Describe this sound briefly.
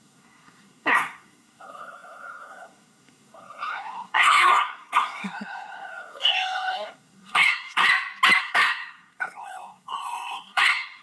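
Recorded cat meows played through a phone speaker from a cat soundboard, answered by a miniature pinscher's sharp barks. Drawn-out meows come first.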